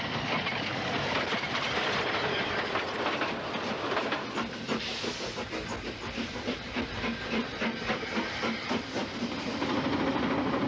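Narrow-gauge train running along the line: a steady rush of running noise with rapid clicks of the wheels over the rail joints. A low steady drone comes in near the end as the train passes through a tunnel.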